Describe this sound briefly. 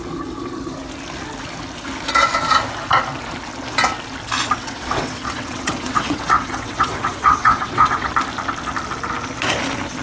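Chicken stew simmering in a covered stainless steel pan over a gas burner.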